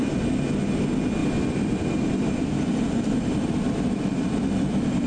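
Steady cabin noise of airflow and engines inside an Ilyushin Il-86 flight deck in flight: a deep, even rumble with a faint thin steady tone above it.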